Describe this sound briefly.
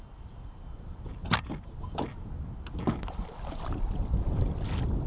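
Low wind rumble on the microphone aboard a fishing kayak, with about eight scattered sharp knocks and taps from handling on board.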